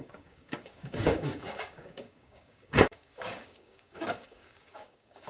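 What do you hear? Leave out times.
Irregular rustling and handling noises in short bursts.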